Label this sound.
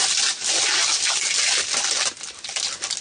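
plastic bag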